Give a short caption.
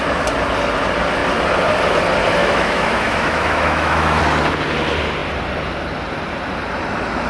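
Heavy truck engine running, a Volvo FH16 750 tractor unit with its 16-litre straight-six, along with street traffic.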